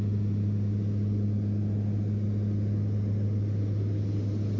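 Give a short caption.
Steady drone of a turboprop aircraft's engines and propellers heard from inside its cabin in level formation flight. It is a loud low hum with a fainter higher tone above it, and it does not change.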